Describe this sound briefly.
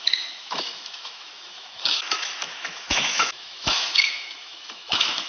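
Badminton rallies: sharp racket strikes on the shuttlecock at irregular intervals, with shoes squeaking on the court mat and a steady arena hubbub underneath.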